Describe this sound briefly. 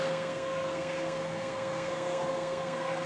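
Vekoma suspended looping coaster running.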